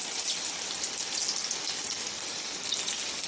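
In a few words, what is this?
frying oil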